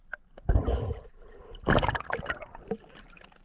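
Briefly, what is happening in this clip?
Sea water sloshing and gurgling around a camera at the water surface, with many irregular splashes and knocks.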